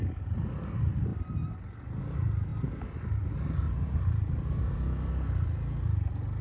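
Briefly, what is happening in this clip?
A vehicle running along a dirt track, with wind rumbling on the microphone.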